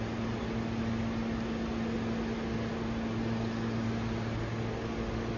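Steady low mechanical hum with a constant drone over a soft noise bed, unchanging throughout.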